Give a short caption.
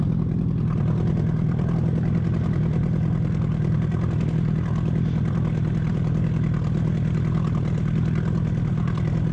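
Boat's outboard motor running steadily while trolling, a constant low hum with no change in speed.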